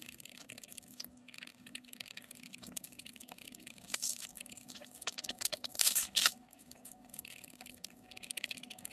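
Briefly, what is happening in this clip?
Close-miked eating sounds: bites, crunching and wet chewing of a Burger King burger and fried chicken nuggets, with crackling rustles of the paper burger wrapper. A faint steady hum lies underneath.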